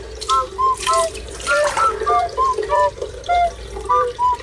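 Water dripping and splashing into a basin of water as a wet cat is rinsed: quick plinking drops several times a second over a steady trickle, with a few short splashes of poured water.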